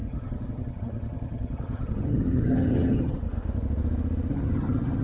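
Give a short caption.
Yamaha Tenere 700's parallel-twin engine running at low revs as the bike labours through deep snow ruts.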